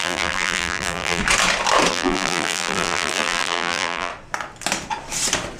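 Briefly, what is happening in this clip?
Handling noise of an iMac on its cardboard box and foam packing.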